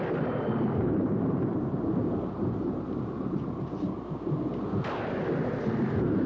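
Two claps of thunder about five seconds apart, each starting with a sharp crack and rolling into a long, low rumble.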